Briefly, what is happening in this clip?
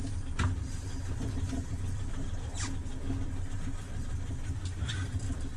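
An engine running steadily with a low rumble and a steady hum, with a few short clicks over it.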